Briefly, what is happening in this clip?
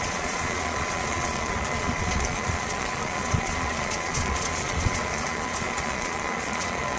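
Hairdryer blowing air into a charcoal forge's fire pot: a steady motor whine over rushing air.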